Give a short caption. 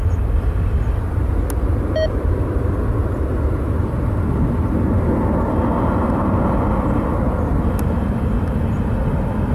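Airbus A320-232 jet, with its IAE V2500 turbofans at take-off thrust, lifting off and climbing away.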